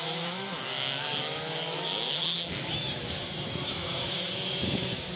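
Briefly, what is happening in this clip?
Several two-stroke underbone race motorcycles screaming at high revs as they pass in groups, their pitch rising and falling with each gear change and pass.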